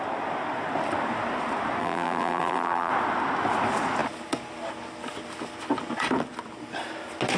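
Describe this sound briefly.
Snips cutting notches into a rigid black plastic nursery pot.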